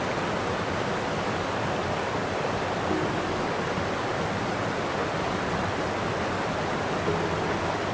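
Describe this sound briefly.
A steady, even rushing noise with no clear animal calls, only a few faint brief tones here and there.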